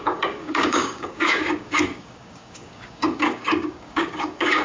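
Metal piston being twisted and pushed into a freshly honed cast iron cylinder bore, rubbing and scraping in short, irregular strokes. It is still a tight fit.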